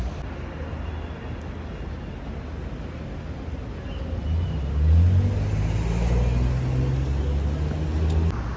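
City street traffic with a steady low rumble; about halfway through, a motor vehicle's engine runs loud close by for a few seconds, then drops away about a second before the end.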